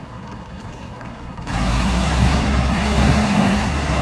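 Heavy truck engine running, quiet at first, then suddenly much louder just under two seconds in, with a steady low drone and a rushing noise over it.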